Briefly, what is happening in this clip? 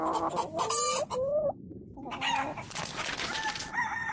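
Rooster clucking and crowing: a run of short, bending calls.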